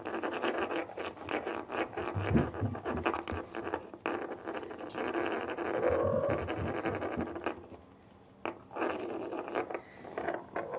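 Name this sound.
kitten paws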